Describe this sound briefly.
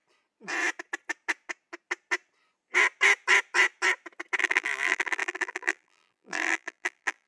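Duck call blown in a feed call: runs of rapid clucks ("tukka-tukka, tikka-tikka") mixed with single cluck notes and quacks, in groups broken by short pauses.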